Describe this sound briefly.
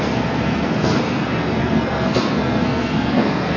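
Mobile crane diesel engines running steadily under load during a lift.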